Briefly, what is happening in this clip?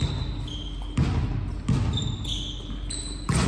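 A volleyball rally: the ball is struck by hands and arms in a string of sharp thuds.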